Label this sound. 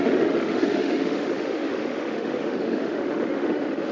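lava lake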